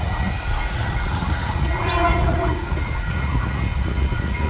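Horn of an approaching XPT sounding briefly about two seconds in, over a steady low rumble.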